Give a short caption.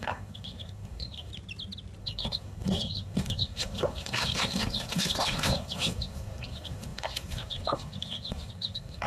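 Chabo bantam chicks peeping constantly in quick, high cheeps, with the broody hen's low clucks under them.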